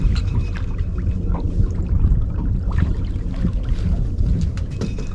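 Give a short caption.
Low steady rumble of a small fishing boat under way at trolling speed, with wind on the microphone, and a few scattered splashes and clicks as a hooked catfish thrashes at the surface beside the boat.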